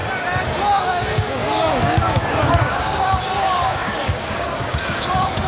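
Arena crowd murmur with a basketball being dribbled on a hardwood court, its bounces thudding under the crowd.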